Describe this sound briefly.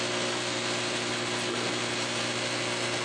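Microwave oven running with a steady hum and fan noise while it heats a bag of microwave popcorn.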